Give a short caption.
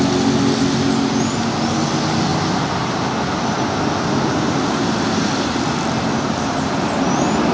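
An Airbus A330neo's Rolls-Royce Trent 7000 turbofans on final approach.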